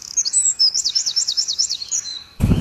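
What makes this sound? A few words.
songbird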